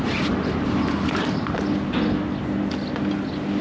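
Steady low machine hum with a few sharp clicks and footsteps on concrete.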